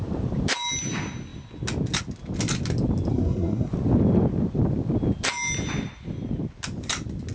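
Remington Model 34 .22 LR bolt-action rifle fired twice, about five seconds apart, each shot a sharp crack with a brief metallic ring. After each shot the bolt is worked, a quick run of metallic clicks as the spent case is ejected and a fresh round fed from the tube magazine.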